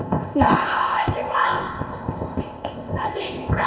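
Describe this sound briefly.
A cantering horse's hoofbeats thudding on the sand footing of a large indoor arena, under a voice that comes and goes several times.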